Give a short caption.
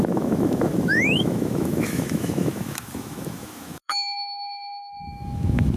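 Edited dramatic soundtrack.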